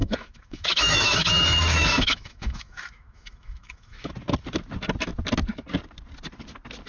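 A power drill runs for about a second and a half, with a steady whine, boring a rivet hole through a sheet-metal floor patch. Short clicks and taps follow as a hand rivet gun is worked on the patch.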